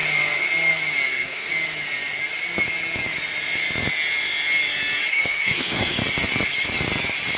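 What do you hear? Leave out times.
Angle grinder with a cut-off disc cutting through steel angle iron: a loud high whine over the grinding hiss of the disc in the metal.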